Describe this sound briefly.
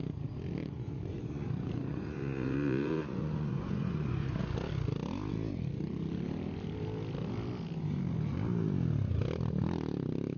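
Motocross dirt bike engines revving, their pitch rising and falling repeatedly as they race around the track, with voices mixed in.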